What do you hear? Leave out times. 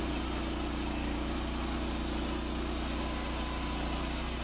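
SMG Champion sawmill's engine running steadily.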